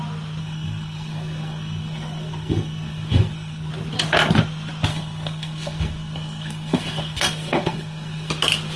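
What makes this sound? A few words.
kitchen tap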